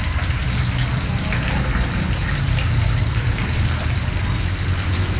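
Steady background hiss with a low rumble and faint scattered crackles.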